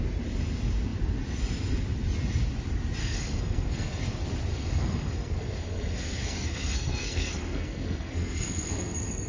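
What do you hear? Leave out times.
Double-stack container freight train rolling past close by: a steady low rumble of steel wheels on rail.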